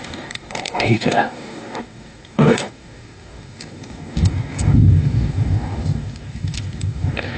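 Small plastic toy robot parts, Transformers Micromaster figures, clicking and snapping as they are twisted and fitted together by hand. A low rumble runs through the second half.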